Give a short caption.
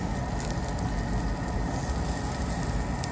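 Food sizzling on a tabletop barbecue grill: a steady crackling hiss with a few faint ticks, over a constant low rumble.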